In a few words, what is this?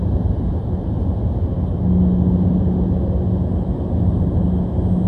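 ambient rumble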